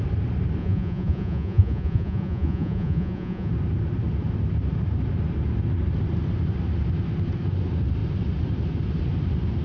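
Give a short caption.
Road and engine noise inside a car's cabin at highway speed: a steady low rumble.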